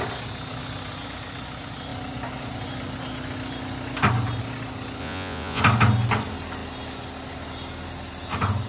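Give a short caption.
John Deere 5100E tractor's diesel engine running steadily as it works with its front loader.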